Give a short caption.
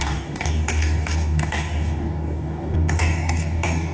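Stainless-steel mixer-grinder jar knocking and clinking as ground chicken and herb paste is scraped out of it onto a plate: a string of irregular sharp clicks and knocks with scraping in between.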